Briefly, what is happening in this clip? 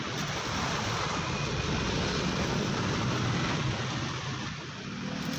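Arc welding with a stick electrode: the arc's steady sizzling hiss as the wheel legs are welded onto the compressor tank.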